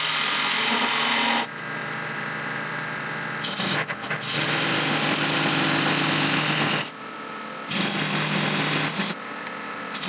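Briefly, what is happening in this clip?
Wood lathe turning a wooden blank with a gouge.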